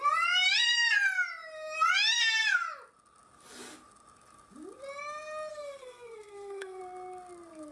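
A cat yowling: a long drawn-out call that rises and falls twice, a short click about three and a half seconds in, then a second long yowl that slides slowly down in pitch.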